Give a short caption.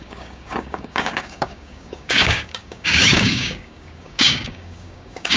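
Plastic toy car being pushed along a toy road mat.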